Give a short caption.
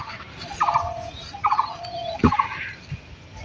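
An animal calling in a steady series.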